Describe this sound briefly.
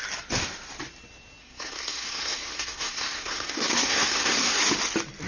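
Plastic packing bags crinkling and rustling as hands dig through them in a cardboard box.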